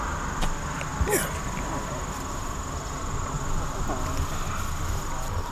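Outdoor ambience with a steady high-pitched insect trill, with a few faint clicks.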